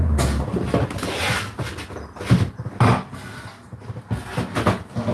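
Household knocks and clatter, with one sharp knock about three seconds in, the loudest sound here.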